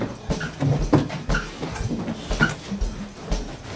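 A couple kissing, with breathy murmurs and short moans and soft low thumps about twice a second.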